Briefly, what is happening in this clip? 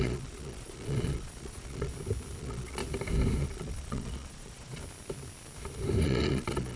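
Sewer inspection camera and its push cable moving through the drain line as the cable is pulled back by hand.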